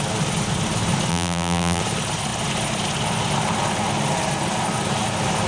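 Airbus Super Puma-family twin-turbine helicopter hovering low and lifting away: a loud, steady rotor beat over turbine noise, with a thin high whine.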